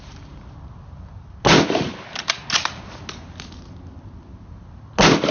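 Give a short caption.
Six shots from an M1917 Enfield bolt-action rifle in .30-06.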